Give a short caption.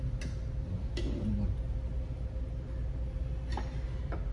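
Metal chopsticks clinking against ceramic bowls and a hot pot while eating: a handful of short, scattered clicks over a steady low hum.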